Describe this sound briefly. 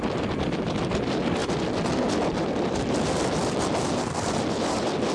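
Strong wind buffeting the microphone over the steady noise of a long container freight train passing.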